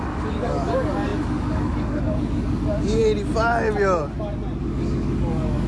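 Supercharged Ford F-150's engine idling steadily, with men talking over it. A voice is loudest a little past the middle.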